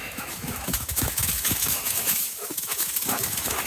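Dogs running over dry fallen leaves, their paws crunching the leaf litter in quick, irregular strides, loudest about a second in.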